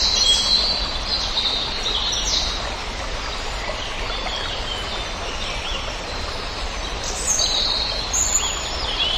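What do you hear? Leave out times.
Birds chirping and calling in scattered bunches over a steady hiss of outdoor background noise.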